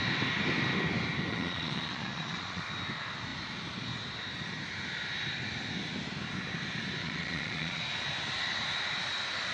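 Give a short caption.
Boeing 757's twin jet engines running at low taxi power as the airliner rolls slowly toward the listener.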